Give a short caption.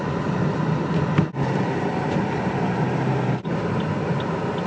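Steady in-cabin drone of a car driving through heavy snow.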